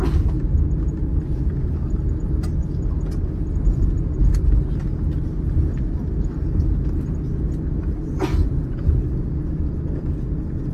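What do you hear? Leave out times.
Cabin noise of an Airbus A350-900 taxiing after landing: a steady low rumble from the engines at idle and the aircraft rolling along the taxiway, slowly easing, with a few faint clicks.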